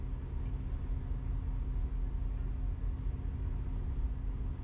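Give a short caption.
Steady engine and road rumble heard inside the upper deck of a KMB double-decker bus on the move, with a constant low hum.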